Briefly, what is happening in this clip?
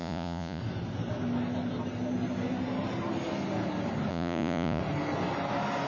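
Racing cars' engines running hard as several cars lap the circuit. The pitch rises and falls again and again as they accelerate, change gear and pass.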